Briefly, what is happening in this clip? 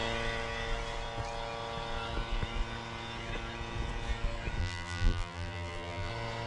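Budget two-stage electric HVAC vacuum pump running steadily while pulling a vacuum on a refrigerant tank: an even hum with many steady overtones, with a few faint clicks. It doesn't sound like a typical vacuum pump.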